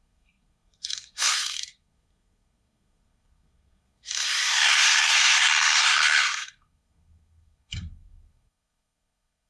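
Cordless electric ratchet running a screw in through a rubber anti-vibration buffer on a chainsaw's fuel tank mount, a steady run of about two and a half seconds a little before the middle. Two brief noises come before it, and there is a short thump near the end as the tool is set down on the bench.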